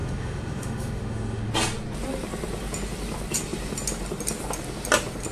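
A block of instant noodles softening in hot water in a metal kadai over a gas burner: faint, with a low steady hum underneath. A spatula knocks and scrapes against the pan a few times, about one and a half seconds in and again near the end.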